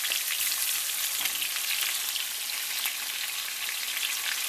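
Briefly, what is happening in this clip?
Chicken wings searing in hot oil in a frying pan: a dense, steady sizzle with fine crackles and pops.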